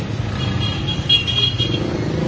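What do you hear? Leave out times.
Street traffic: vehicle engines running steadily.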